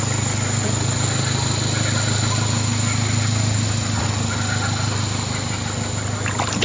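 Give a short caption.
Outdoor creekside ambience: a steady high-pitched insect drone over a steady low hum.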